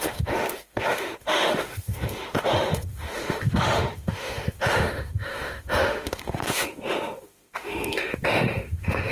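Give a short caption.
A person walking on dirt ground, with short, fairly regular footsteps and breathing close to the microphone.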